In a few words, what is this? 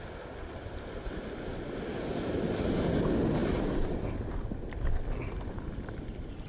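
waves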